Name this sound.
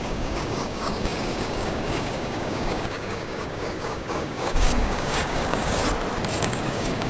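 rubbing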